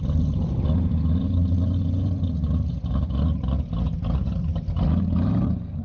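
First-generation Chevrolet Camaro's engine rumbling loudly through its exhaust as the car pulls away under throttle across grass. The deep note swells and eases slightly as it passes close by.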